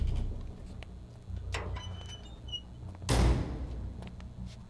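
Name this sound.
thud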